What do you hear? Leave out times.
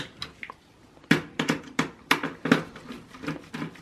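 Phillips screwdriver backing out the motherboard screws in a steel computer case: runs of small metallic clicks, scrapes and taps, with short pauses between the screws.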